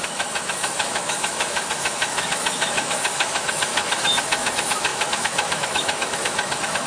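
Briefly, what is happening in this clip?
Live steam miniature locomotive running, its exhaust beating in a quick, even rhythm over a steady hiss of steam and growing louder.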